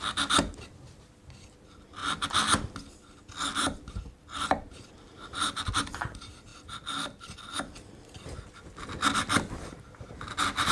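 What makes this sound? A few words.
chisel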